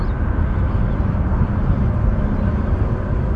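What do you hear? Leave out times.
Wind buffeting the microphone: a steady low rumble and rush of noise.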